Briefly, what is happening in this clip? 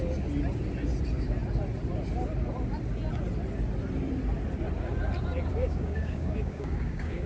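Indistinct chatter of many people talking at once over a steady low rumble.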